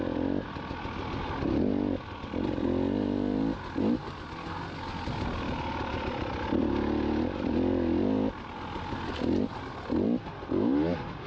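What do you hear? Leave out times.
2019 KTM 300 XC-W's 300 cc two-stroke single-cylinder engine revving up and down while the dirt bike is ridden.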